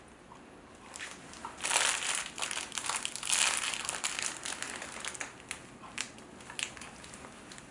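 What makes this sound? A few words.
dog toy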